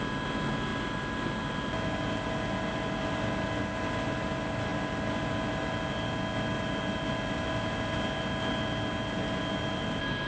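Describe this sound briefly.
Helicopter engine and rotor noise heard from inside the cabin: a steady, loud rush with several steady whining tones.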